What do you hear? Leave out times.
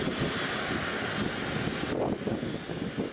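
Boeing 777 freighter's GE90 turbofan engines running at taxi power as the aircraft rolls past, a steady jet rush and whine.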